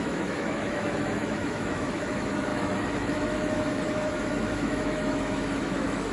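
TOS WHN 13 CNC table-type boring machine running as its rotary table turns: a steady mechanical hum with a faint drive whine whose pitch drifts and drops near the end.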